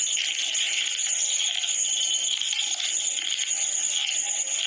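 Person chewing thin, crunchy baked edible clay, the faint crunches almost buried under loud, steady background hiss.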